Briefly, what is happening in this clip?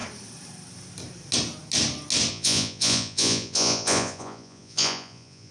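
Small wooden-handled hammer driving nails into a pine door frame.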